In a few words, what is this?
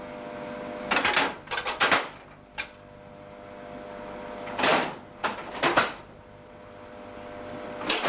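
lever frame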